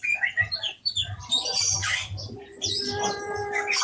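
Bird calls: short high chirps scattered throughout, and about four seconds in a loud run of quick pulsed cooing notes from a caged zebra dove (perkutut).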